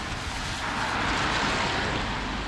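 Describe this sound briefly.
Rainy city street: a steady hiss of rain and traffic with a low rumble.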